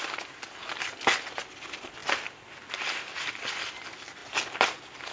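Thin plastic courier mailer crinkling and a card folder rustling as they are handled by hand, with a few louder sharp crackles scattered through.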